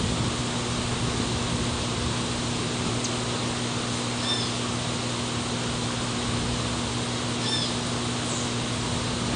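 Steady outdoor background hiss with a low, even hum, and a small bird giving a short two-note chirp twice, about four and a half and seven and a half seconds in.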